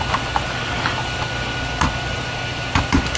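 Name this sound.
glue bottle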